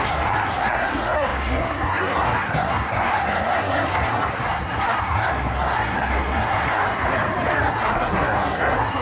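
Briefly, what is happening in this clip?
Flyball dogs barking excitedly over the steady chatter and shouts of a crowd.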